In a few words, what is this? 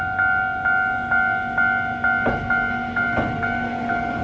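level crossing alarm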